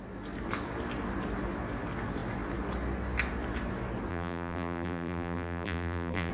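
Chopped bacon frying in olive oil in a stainless steel pan: a steady sizzle with scattered sharp pops.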